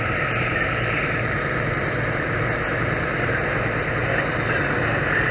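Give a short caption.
Fire hose nozzle spraying a steady stream of water, a continuous hiss, with a fire engine's pump engine running underneath as a low, even rumble.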